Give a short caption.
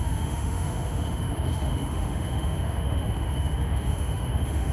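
Steady, loud low rumble of outdoor background noise with no distinct events.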